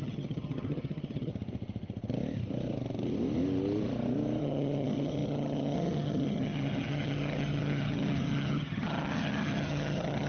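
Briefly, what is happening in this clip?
Enduro dirt bike engine revving up and down under the rider's throttle, its pitch climbing and dropping repeatedly, with a few short knocks.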